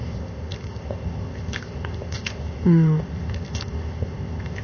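Close-up chewing of a gummy candy: soft, wet mouth clicks and smacks at irregular intervals. A short hummed vocal sound comes about two and a half seconds in.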